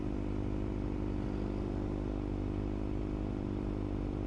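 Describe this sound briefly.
Kawasaki ZX-25R's 249 cc inline-four engine idling steadily through an SC Project titanium exhaust.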